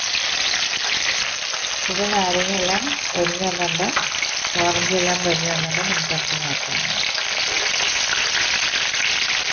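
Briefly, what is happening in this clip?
Banana and spring onion fritters in ragi and gram-flour batter deep-frying in hot oil, a steady sizzle, with a spoon and slotted spatula stirring and turning them in the pan.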